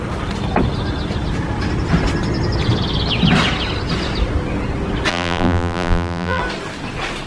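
Outdoor ambience with a steady low background, small birds chirping in quick high trills, and a few soft knocks and rustles.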